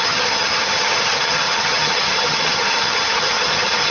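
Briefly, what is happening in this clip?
Stovetop whistling kettle at the boil: a steady, breathy whistle at a constant pitch over the hiss of escaping steam. It cuts in suddenly.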